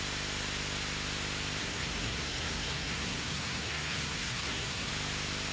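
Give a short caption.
Steady hiss with a constant low hum and no other sound. This is the noise floor of a VHS transfer during a silent film.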